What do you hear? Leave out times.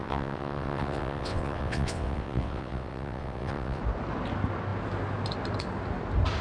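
Steady street traffic noise with a few light metal clicks as locking pliers and a socket extension are worked on a long bolt in a plastic intake manifold.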